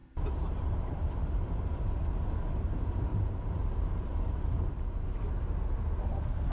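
Steady low rumble of a moving vehicle, heard from inside, cutting in abruptly just after the start.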